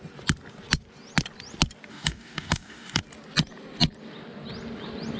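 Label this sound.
machete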